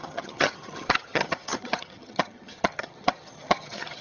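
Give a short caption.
Freestyle skateboarding on flat concrete. The wooden deck, tail and wheels knock against the ground in an irregular series of sharp clacks as the board is flipped and stood on end.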